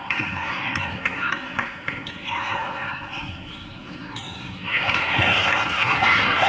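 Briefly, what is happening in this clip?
A basketball bouncing on a hardwood gym floor, with scattered short knocks, under the constant chatter of a crowd in a gym.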